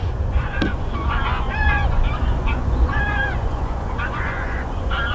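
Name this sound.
goose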